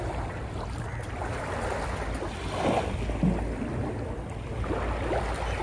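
Small waves washing onto a sandy beach, with a steady low wind rumble on the microphone and a brief low thud a little past halfway.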